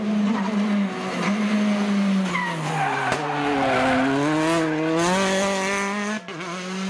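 Rally car engine running hard through a tight tarmac hairpin: the revs drop as it brakes into the bend, bottom out about halfway through, and climb again as it accelerates out.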